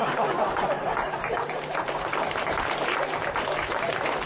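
Audience laughing and applauding, a dense patter of many hands clapping.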